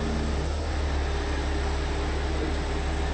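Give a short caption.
Heavy-duty 75-ton rotator tow truck's diesel engine running steadily, powering the hydraulic winches during a winch-out, with a low drone and steady hum.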